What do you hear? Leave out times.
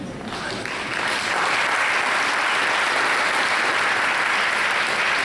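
Audience applauding in an auditorium.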